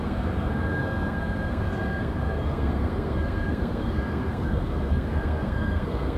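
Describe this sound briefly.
Boeing 777-300ER's GE90 turbofans running at low taxi thrust: a steady rumble with a thin, steady high whine over it.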